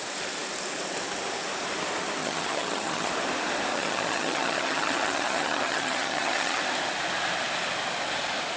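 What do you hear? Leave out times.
Miniature park railway train running past on its narrow-gauge track.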